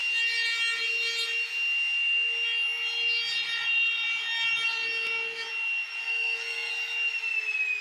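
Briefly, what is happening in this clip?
Small handheld electric power tool running at a steady high whine while it works along the edge of a plywood cabinet top, with wood rubbing and cutting noise.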